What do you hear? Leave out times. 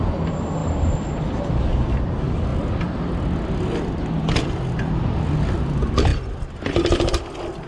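A dirt-jump mountain bike rolling over concrete, heard from its handlebars as a steady low rumble.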